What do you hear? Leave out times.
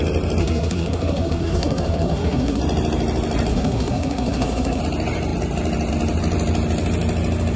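Caterpillar D6 9U crawler tractor's diesel engine running steadily under load as it tows a train of cabooses and freight sleighs over snow.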